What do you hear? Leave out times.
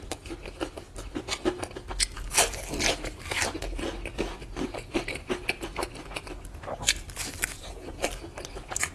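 Close-up eating sounds: a man biting and chewing mutton curry and rice eaten by hand, with many irregular crunches and wet clicks.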